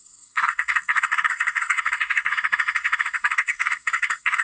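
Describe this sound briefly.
Steady high-pitched drone of insects in a jungle chorus.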